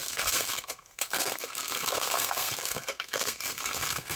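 Plastic packaging crinkling and rustling as bubble wrap, foam padding and a plastic mailer are handled and pulled at, in irregular scrunches with a brief lull about a second in.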